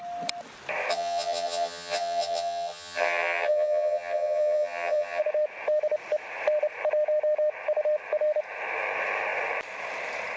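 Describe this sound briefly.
Morse code tones from a Yaesu FT-817 transceiver's speaker over hissing band noise.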